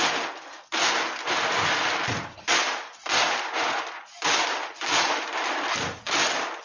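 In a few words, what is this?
winnowing basket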